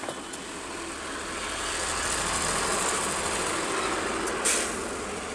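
A broad rumbling noise that builds over a couple of seconds and then fades, with a short sharp hiss about four and a half seconds in. A few faint ticks come from screws being turned out of an aluminium heatsink bracket with a screwdriver.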